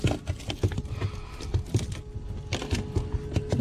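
Irregular knocks and taps on a fiberglass boat deck as a freshly landed jack flops about and is grabbed by hand.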